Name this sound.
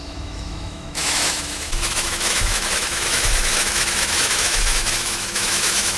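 plastic bag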